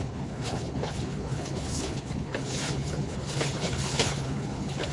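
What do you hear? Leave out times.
AstroGuard hurricane fabric shutter panel rustling and scraping in irregular bursts, with soft clacks, as it is pulled off its mounting studs and gathered up. A steady low hum runs underneath.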